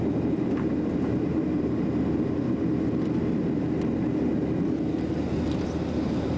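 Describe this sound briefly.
Steady cabin roar of a Boeing 737-800 in its climb after takeoff, heard from a window seat: the CFM56-7B turbofans and rushing airflow.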